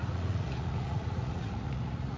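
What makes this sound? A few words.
traffic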